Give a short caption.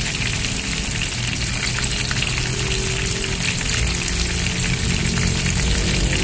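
Hot oil sizzling steadily around a thick steak of cá kẽm (grunt fish) frying in a nonstick pan, with scattered small crackles.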